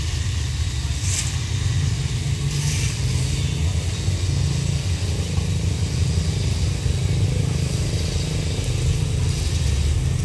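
Low, steady engine sound of a CSR Qishuyan diesel-electric locomotive approaching slowly at a distance.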